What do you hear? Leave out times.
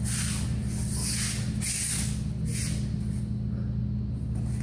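Several soft swishes of bare feet sliding over judo mats and judogi cloth moving as two judoka walk toward each other.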